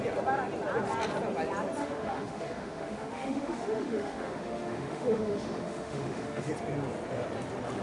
Sternplatz Buchhandlung, Bayreuth, Deutschland - Sternplatz Buchhandlung
central "sternplatz" near bookstore
Regierungsbezirk Oberfranken, Bayern, Deutschland, 29 May 2013, 14:09